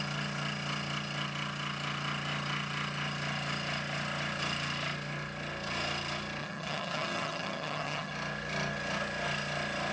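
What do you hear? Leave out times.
A Delta 15-inch scroll saw running steadily, its reciprocating blade cutting through a thick pine block, with a constant motor hum under the sawing.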